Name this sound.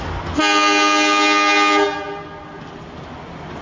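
railcar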